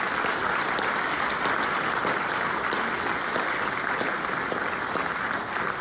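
Audience applauding steadily, many hands clapping at once, in welcome of a speaker being introduced.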